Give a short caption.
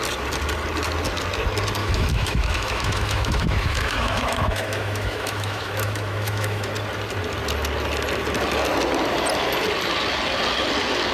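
G scale model train rolling along its outdoor track, wheels clicking over the rail joints with a low steady hum underneath.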